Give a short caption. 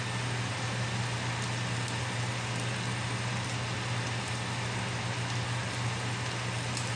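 Steady sizzling of food frying in pans, steak bites and melted butter, with a constant low hum underneath.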